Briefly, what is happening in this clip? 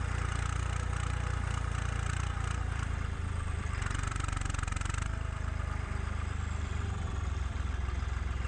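Lindner 1600A tractor's diesel engine running steadily, heard close to its upright exhaust stack.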